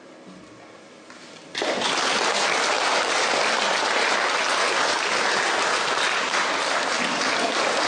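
The last sung notes die away faintly. About one and a half seconds in, audience applause breaks out suddenly and carries on steadily.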